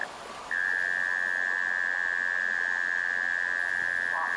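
Night-time chorus of calling animals: a loud, steady, high-pitched drone that cuts out for about half a second near the start, with a fainter, higher hiss behind it. Near the end, a couple of short, lower calls are heard.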